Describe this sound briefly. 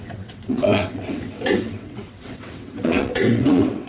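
Metal plumbing fittings under a bathroom basin knocking, clinking and scraping as they are worked by hand. The pop-up drain rod and its linkage are being fitted, with a few separate rattles and knocks.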